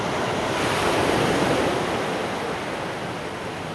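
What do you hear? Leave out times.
Small sea waves breaking and washing up onto the shore.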